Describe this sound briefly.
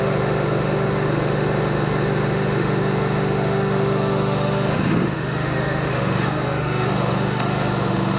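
Engine of a ride-on shed-moving machine running steadily as it drives.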